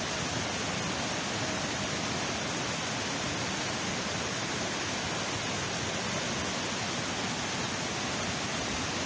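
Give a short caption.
Overflow from a full reservoir pouring down a concrete dam spillway and churning in the channel below: a steady, even rush of falling water.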